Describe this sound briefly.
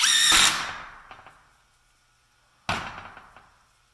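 Craftsman cordless impact driver driving a screw.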